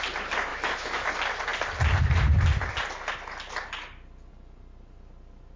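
Audience applauding, dense clapping that dies away about three and a half seconds in, with a brief low rumble in the middle.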